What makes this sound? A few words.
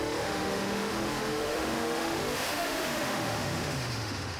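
motorcycle engine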